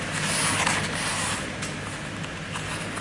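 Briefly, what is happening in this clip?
Plastic blister pack and card of a Hot Wheels toy being handled and turned over.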